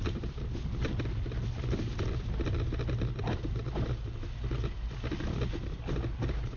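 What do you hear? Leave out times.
Steady wind rumble on the microphone while riding a Trek Powerfly 4 electric mountain bike downhill, with frequent knocks and rattles from the bike over rough ground.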